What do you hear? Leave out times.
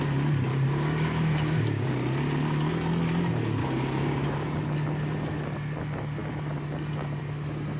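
Honda FourTrax 300 ATV's single-cylinder four-stroke engine running while riding.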